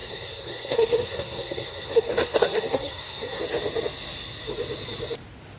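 Graphite pencil scratching on sketchbook paper in irregular shading strokes, over a steady high-pitched chirring hiss. Near the end both cut off abruptly, leaving a quieter rubbing on the paper.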